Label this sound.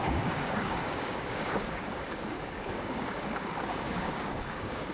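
sea waves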